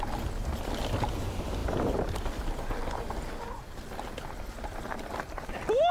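Wind rushing over the camera's microphone as a mountain bike descends fast, with the tyres rolling over gravel and dirt and short rattles and clicks from the bike over the rough ground.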